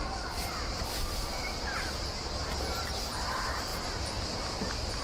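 Outdoor summer ambience: a steady high insect drone with scattered short bird calls and chirps over a low background rumble.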